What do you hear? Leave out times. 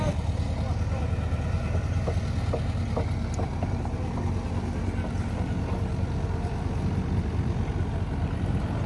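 Kubota U55-4 mini excavator's diesel engine running steadily, a continuous low drone.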